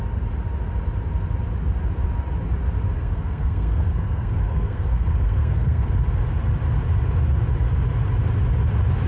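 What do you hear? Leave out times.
Jet airliner's engines at high thrust on the runway.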